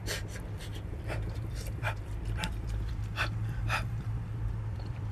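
Chewing pizza close to the microphone: a string of short mouth smacks and clicks, about two a second, over a steady low hum.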